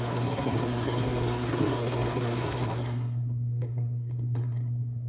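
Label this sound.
sewing machine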